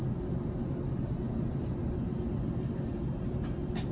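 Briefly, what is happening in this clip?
Airbus A380 cabin noise in cruise: a steady low drone of airflow and engines, with a faint hum and an occasional light tick.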